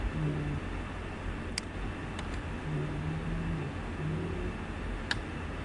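Steady background rumble and hiss, with three short sharp clicks: two close together about one and a half seconds in and one more later. The clicks are likely computer mouse clicks.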